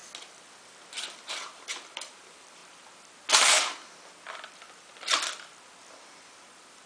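Kittens batting at a plastic ball-track toy: a series of short plastic clacks and rattles. The loudest comes about three and a half seconds in, with another strong one about a second and a half later.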